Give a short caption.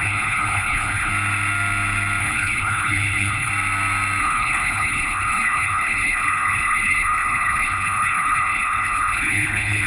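Kyosho Stratus 2000 RC model plane's motor and propeller running in flight, heard from on board over a rush of wind.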